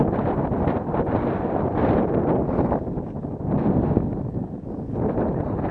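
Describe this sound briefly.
Wind buffeting the microphone in uneven gusts, a low rushing noise that swells and drops.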